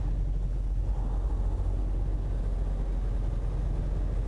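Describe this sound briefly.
A semi truck's diesel engine and road noise heard from inside the cab while driving: a steady low drone.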